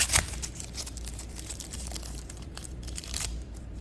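Foil wrapper of a basketball trading-card pack being torn open: a sharp rip in the first half second, then the wrapper crinkling as it is pulled apart, with another burst of crinkling a little after three seconds in.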